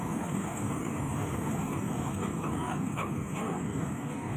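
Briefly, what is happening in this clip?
Dasmesh combine harvester running steadily while its unloading auger pours grain into a trailer: a dense, heavy mechanical rumble with a fast, continuous rattle over it.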